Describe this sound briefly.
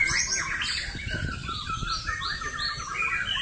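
Several white-rumped shamas (murai batu) singing at once, a dense, overlapping chorus of whistled phrases and trills from birds competing in a contest.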